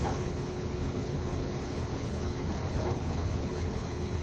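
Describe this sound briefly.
Passenger train running steadily at speed, heard from inside the carriage: a continuous rumble of wheels on the track, with a faint steady hum running through it.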